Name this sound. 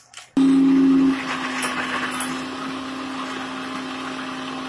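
mixer grinder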